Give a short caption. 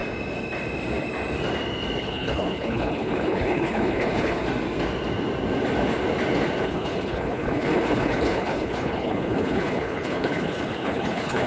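R160 subway trains running through an underground station: a steady rumble of wheels on rails throughout.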